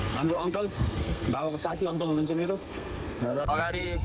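A person talking, with a low background rumble. Shortly before the end the sound cuts abruptly to the steady low hum of a car's cabin.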